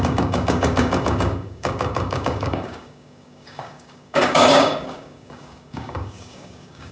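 A whisk beating thick hot pudding in a pot, rapid rattling strokes for about three seconds. About four seconds in comes a loud clatter as a utensil is put down, followed by a silicone spatula scraping softly around the pot.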